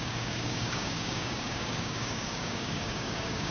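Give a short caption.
Steady, even hiss of background noise with no distinct events.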